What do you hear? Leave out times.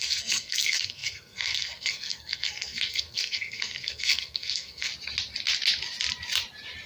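A margarine wrapper being torn open and crinkled by hand.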